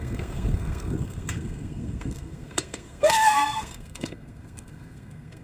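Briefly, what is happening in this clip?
Wind rumbling on the microphone while riding a two-wheeler along a road, with scattered rattles and clicks from the ride.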